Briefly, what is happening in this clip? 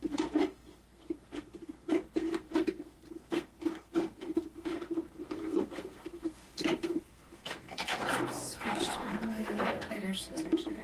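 Small craft scissors snipping around a thin plastic soda bottle: a long run of irregular, crisp snips, with the plastic crackling as the bottle is turned in the hands.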